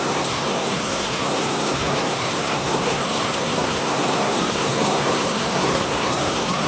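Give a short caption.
Rain falling steadily on a car's roof and windshield, heard from inside the cabin.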